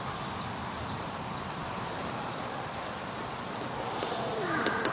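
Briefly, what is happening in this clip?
Songbirds singing faintly in spring woodland.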